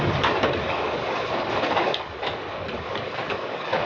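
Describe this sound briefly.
Heavy rain drumming steadily on a zinc (corrugated metal) roof, with a few short sharp clicks over it.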